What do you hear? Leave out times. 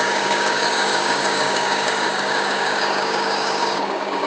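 Work Sharp Ken Onion Edition knife sharpener running, with its Blade Grinding Attachment's abrasive belt.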